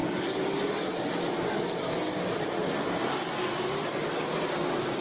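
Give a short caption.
Engines of a pack of winged dirt-track race cars racing around an oval, a loud steady drone whose pitch wavers up and down as the cars pass.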